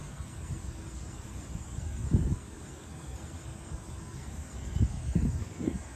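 Gusty wind buffeting the microphone: a low rumble with a strong gust about two seconds in and a cluster of stronger gusts near the end.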